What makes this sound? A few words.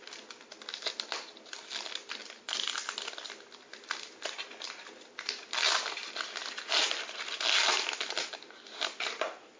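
wrapper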